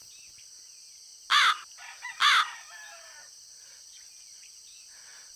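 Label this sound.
rooster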